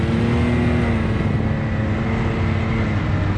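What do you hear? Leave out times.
Side-by-side UTV engines running and revving on dirt, the pitch rising and falling again and again as they accelerate and ease off.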